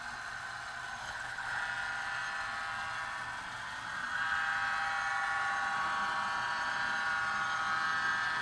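Sound-equipped model diesel locomotive: its DCC sound decoder plays engine sound through a tiny speaker that gives a thin, steady hum with no bass. It gets louder about one and a half seconds in and again about four seconds in.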